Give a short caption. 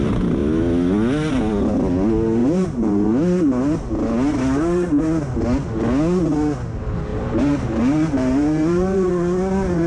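Engine of a small Senior Mini class off-road racer, heard from an onboard camera, revving hard and dropping back over and over as it works through corners and gear changes, with wind and dirt noise over it.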